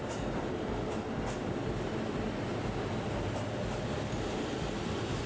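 JR Central KiHa 85 series diesel express train running into a station platform: a steady rumble of diesel engines and wheels on the rails.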